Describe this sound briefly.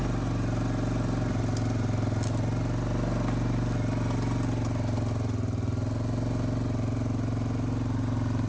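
Honda Foreman ATV's single-cylinder engine running steadily as the quad rides along a trail.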